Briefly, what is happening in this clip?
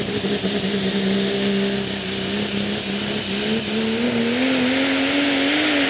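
Super stock diesel pulling truck running hard under load.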